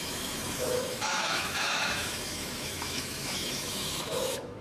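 Aerosol cleaner spraying in a steady hiss onto the front differential housing to wash off oil drips after a gear-oil change, with two louder blasts about one and a half seconds in; the spray cuts off suddenly about four and a half seconds in.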